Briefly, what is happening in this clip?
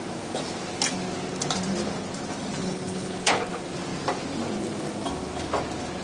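Hot oven-roasted lamb sizzling as it is handled on a metal peel at the mouth of a tandır oven, with several sharp metallic clinks.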